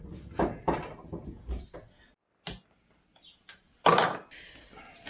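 Work noises: scattered short clicks and knocks of tools and parts being handled, with a louder knock about four seconds in.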